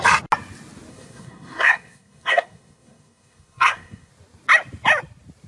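A dog barking: five short, separate barks with gaps of up to a second and a half between them. At the very start is the last moment of a dog's strange, gobbling warble.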